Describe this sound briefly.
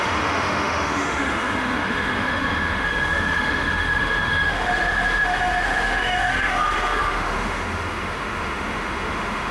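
A red regional diesel multiple unit approaches and brakes to a stop at the halt.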